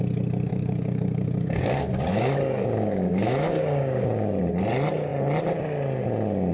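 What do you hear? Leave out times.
A 2016 Audi TT RS's turbocharged 2.5-litre five-cylinder, breathing through an aftermarket EGO-X exhaust, revved while parked.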